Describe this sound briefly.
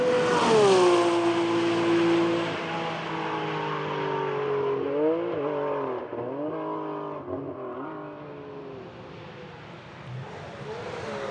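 Single-turbo flat-six engine of a 1987 Porsche 962 IMSA GTP race car, loud.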